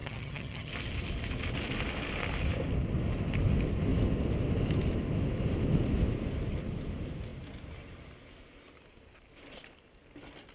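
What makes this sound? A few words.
wind noise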